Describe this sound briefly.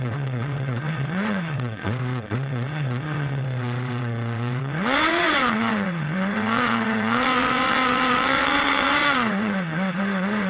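Micro sprint car's racing engine idling, blipped on the throttle again and again.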